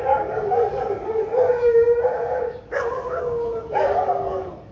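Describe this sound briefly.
A dog howling in two long bouts.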